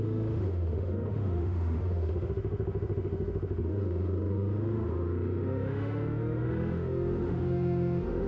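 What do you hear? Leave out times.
Yamaha MT-03's 321 cc parallel-twin engine running through an SC-Project full exhaust at highway speed. The pitch climbs and falls several times as the throttle opens and closes.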